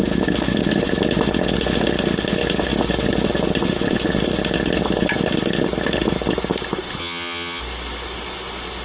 Coffee Percolating Figuried
Was making some coffee this morning and decided to just shoot some audio of it with my tascam and shotgun mic. Enjoy :)